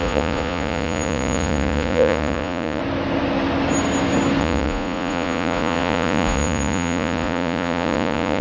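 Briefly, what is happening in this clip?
Jeep Wrangler Rubicon engine running at low speed under load while it crawls up a rock ledge, its note shifting up and down as the throttle is worked.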